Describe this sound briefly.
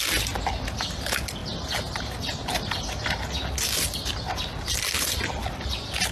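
Giant panda chewing a bamboo shoot close up: irregular crisp crunches and snaps.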